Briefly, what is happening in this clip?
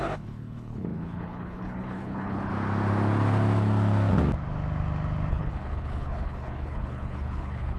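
Mercedes-AMG S 63's twin-turbo 4.0-litre V8 and exhaust running steadily at cruising speed.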